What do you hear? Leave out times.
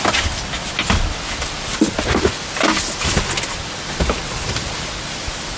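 Irregular knocks, clicks and rustles as a portable power station and its cable are handled, lifted and set down on a car's folded rear seats.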